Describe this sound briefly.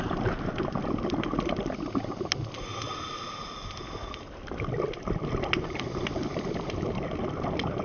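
Scuba diver's regulator breathing heard underwater through a GoPro housing: exhaled bubbles rumbling and gurgling most of the time.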